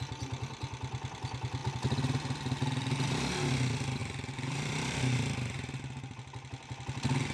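Honda TMX 155's single-cylinder four-stroke engine running, first at idle, then revved up and held, easing off and revved again near the end. This is the engine before its overhaul, making the noisy, clacking 'lato-lato sound' (like a clacker toy) that marks a worn, knocking engine.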